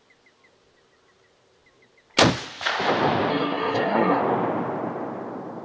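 A single hunting-rifle shot about two seconds in: a sharp crack, a second report about half a second later, then a long rolling echo that fades over about four seconds.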